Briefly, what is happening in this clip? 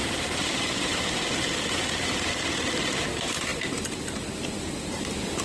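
An industrial automatic sewing machine for joining elastic bands runs steadily, with a constant whine over a low mechanical hum.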